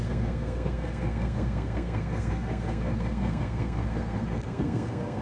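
Electric commuter train on the Osaka Loop Line running, heard from inside the carriage: a steady rumble of wheels on rails, whose deepest part thins out near the end.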